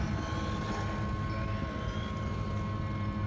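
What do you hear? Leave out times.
Electric motor and gears of a Holyton 9025E 1/12-scale RC car whining, the pitch rising and falling as the throttle is worked. This sits over a steady low background hum.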